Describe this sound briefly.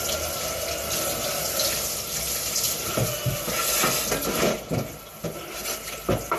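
Kitchen tap running into a stainless steel sink during dishwashing.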